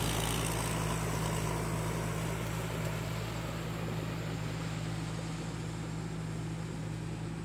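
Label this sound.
combine harvester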